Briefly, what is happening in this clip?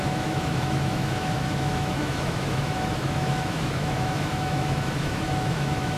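Steady loud rush of computer-room server racks and their cooling fans, with a low hum and a fainter steady whine on top.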